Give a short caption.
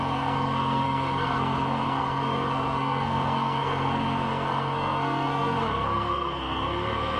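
Treefarmer cable skidder's engine running steadily while the machine drags a log through snow.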